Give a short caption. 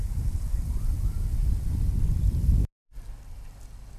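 Wind buffeting the microphone outdoors.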